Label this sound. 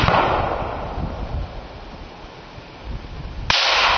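rifle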